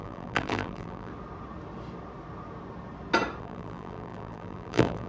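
Three sharp clinks and knocks, the first a quick double, about half a second in, near the middle and near the end: a glass measuring cup of liquid soft plastic being handled and the microwave door it is heated in being opened and shut.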